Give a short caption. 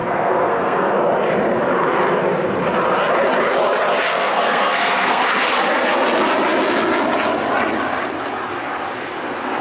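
Saab JAS 39C Gripen's single Volvo RM12 turbofan at high power through display manoeuvres: loud, continuous jet noise with a sweeping, phasing quality as the jet's distance changes.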